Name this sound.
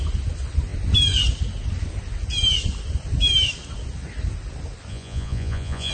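bird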